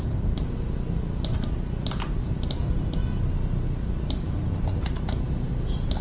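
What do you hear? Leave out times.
Sparse, irregular computer keyboard and mouse clicks over a faint low steady hum.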